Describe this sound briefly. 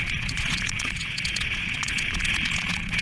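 Strong wind and rushing sea on a sailing yacht's foredeck in heavy weather, with spray pattering and crackling on the camera's waterproof housing and the half-lowered staysail flapping.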